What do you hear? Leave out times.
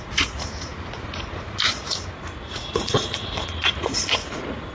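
Close-miked eating by hand: chewing rice and chicken curry, with scattered sharp wet clicks and smacks and fingers working the rice on a steel plate.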